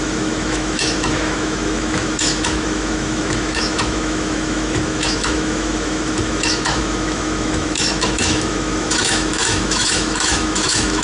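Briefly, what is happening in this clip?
Small metallic clicks from a Prodecoder Automatic decoder working the plates of a SAM 3x3 safe lock as it is turned under tension and released.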